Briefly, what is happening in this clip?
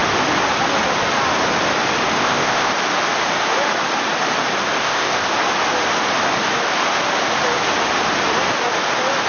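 Steady, loud rush of river water tumbling over rocks at a waterfall and cascade.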